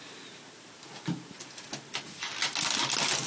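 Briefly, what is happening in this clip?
Small loose objects rattling and skittering across the bottom of an emptied desk drawer as a Siamese cat bats at them and scrabbles about inside it, in three bursts of rapid clicking.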